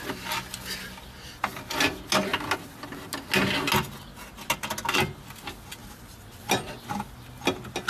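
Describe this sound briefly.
Scattered sharp clicks, knocks and rubbing of parts being handled by hand while an oil filter and braided oil-line fittings are fitted onto a remote oil filter adapter.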